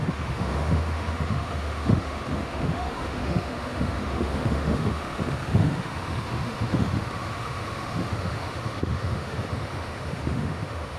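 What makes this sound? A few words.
tractor engine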